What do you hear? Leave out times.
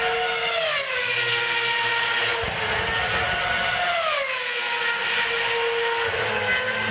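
Formula 1 cars' 2.4-litre V8 engines running at very high revs on track.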